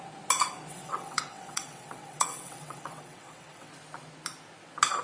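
Irregular sharp clinks and taps of a ceramic plate as rice is mixed into mango pulp by hand in it, the loudest cluster near the end, over a faint steady hum.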